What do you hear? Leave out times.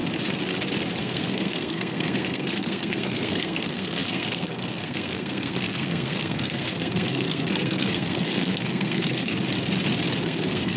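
Rain falling steadily on a moving car, heard from inside the cabin, over constant road and engine noise.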